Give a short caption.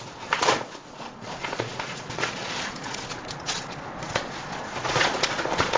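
Thin plastic packaging, cellophane wrap and a zip-lock bag, crinkling and rustling as it is handled, with irregular sharp crackles.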